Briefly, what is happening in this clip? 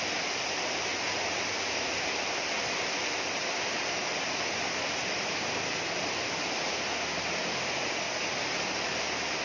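River water rushing steadily over rocks in shallow rapids.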